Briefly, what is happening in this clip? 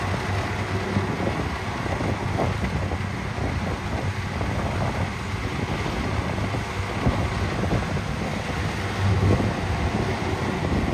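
Rice combine harvester running steadily, a continuous mechanical rush with some engine hum underneath.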